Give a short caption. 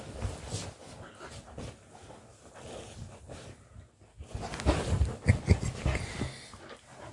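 Two dogs playing on a bed, scuffling on the bedding, with dog breathing and vocal sounds in irregular bursts.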